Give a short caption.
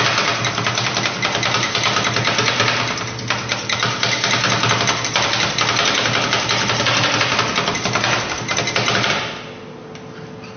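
Two steel spatulas chopping crushed potato chips into ice cream base on a frozen steel plate: a fast clatter of blade strikes on metal.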